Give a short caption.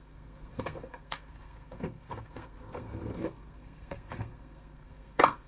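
Light handling clicks and taps of circuit boards as an LCD module is taken off a display board.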